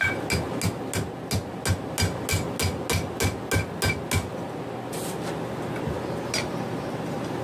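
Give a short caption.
Hand hammer striking hot 5/16-inch round steel bar on an anvil, bending it into a hook, each blow ringing.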